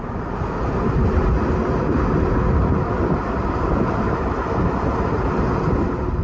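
Wind buffeting the microphone: a steady rushing with irregular low gusts that cuts off shortly before the end.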